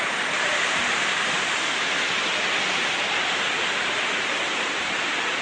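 Waterfall spilling into a plunge pool: a steady, even rush of falling water.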